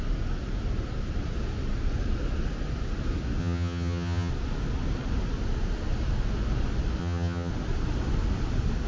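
A large waterfall pouring into a rocky pool, heard close up as a steady, loud rush of falling water.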